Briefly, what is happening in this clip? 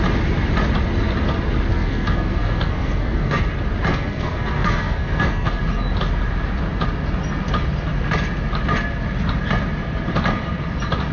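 Diesel-hauled train on the move.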